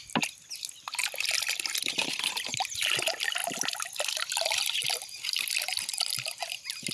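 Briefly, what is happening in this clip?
Water sloshing, trickling and dripping in a plastic bottle fish trap as it is tipped and shaken to let the last small fish out into the water.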